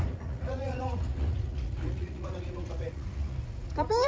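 A steady low rumble with faint talking over it.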